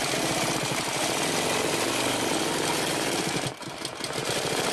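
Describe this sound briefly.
A1 longarm quilting machine stitching freehand.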